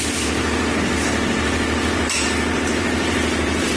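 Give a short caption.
Bajaj Pulsar NS200's single-cylinder engine idling steadily.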